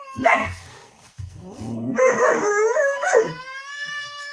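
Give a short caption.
A German Shepherd-type dog barking and howling.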